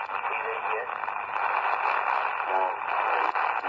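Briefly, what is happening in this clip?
XHData D219 shortwave radio's speaker giving steady band hiss while it is tuned across the 49-metre band with its telescopic antenna almost fully lowered, a check on whether the set still overloads.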